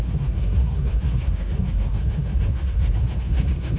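Coloured pencil shading on paper in quick back-and-forth strokes, about seven a second: a faint, scratchy rub of the pencil lead on the paper.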